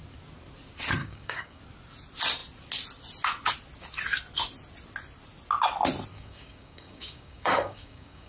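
Thin clear plastic slime cup clicking and crackling as it is handled, opened and squeezed, in an uneven string of sharp clicks and crinkles over several seconds.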